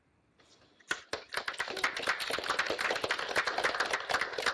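Applause from a small audience of a few dozen people, faint at first and swelling into steady clapping about a second in.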